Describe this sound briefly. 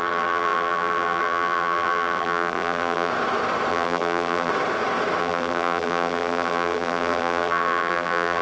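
Metal lathe running steadily with a constant whine from its drive while a cutting tool takes a light finishing pass on a metal bar, turning it to a press-fit diameter.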